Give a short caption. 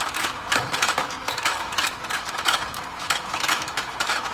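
Let's Go Fishing game's motorized pond running, its plastic gears clicking in a rapid, continuous ticking as the tray turns.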